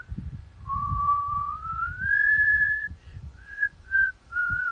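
A man whistling: one long note that slides slowly upward, then a run of short notes that step back down. It is a demonstration of how a whistle sounds at this volume.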